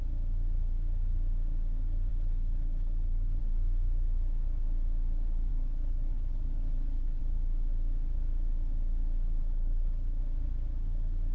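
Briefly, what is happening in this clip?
Peugeot 206 driving.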